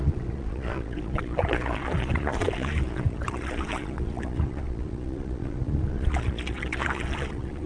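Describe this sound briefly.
Steady low wash of water and wind around a small boat.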